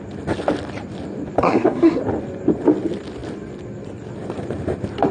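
Scattered light clicks and knocks, with a faint voice about one and a half seconds in and a short steady tone near the end.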